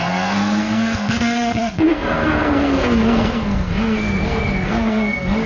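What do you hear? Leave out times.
Rally car engines at full throttle as the cars race past: the engine note climbs, drops sharply at each gear change or lift, and climbs again several times.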